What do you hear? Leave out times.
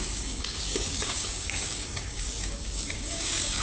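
Dry linseed (flax) stalks rustling and crackling as they are gathered and pushed into a pile.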